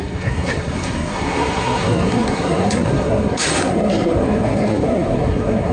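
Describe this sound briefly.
Passenger train running along the track, heard from inside a carriage: a steady rumble with occasional clacks of the wheels over rail joints.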